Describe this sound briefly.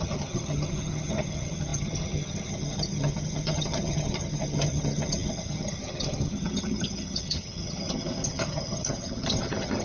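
Kitchen faucet running a thin stream of water onto a plastic disc golf disc held in the sink, the water splashing and dripping off it as the dye is rinsed away, with scattered sharp little ticks.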